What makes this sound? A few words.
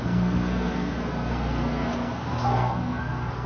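vehicle engine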